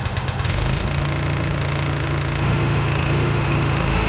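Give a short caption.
Gasoline-engine pressure washer running.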